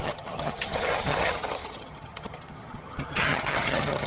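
Shovels scraping into crushed stone in a wheelbarrow and tipping it out, the gravel rattling as it pours, in several separate scoops.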